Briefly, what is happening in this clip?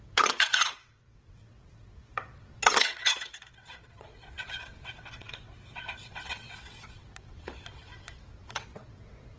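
Hard plastic toy pieces clattering: a toy crate and chunks of toy coal drop through a plastic engine-shed playset's chute and land in a plastic wagon.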